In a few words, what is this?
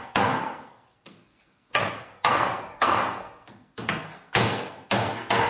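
hammer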